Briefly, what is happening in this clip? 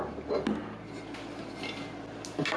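Utensils and tableware clinking.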